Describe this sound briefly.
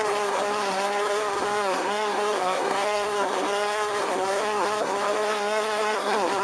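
Parrot Disco fixed-wing drone's electric propeller motor running steadily in flight, a whine whose pitch wavers slightly up and down, over a steady hiss.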